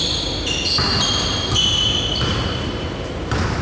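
Basketball players' sneakers squeaking on the court: a quick run of short, high squeaks one after another, fading out near the end, with the ball bouncing over a steady rumble of gym noise.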